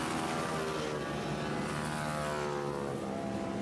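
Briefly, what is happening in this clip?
Several minibike racing engines running hard on a circuit at once, their notes overlapping and rising and falling as the bikes accelerate out of corners, shift and pass by.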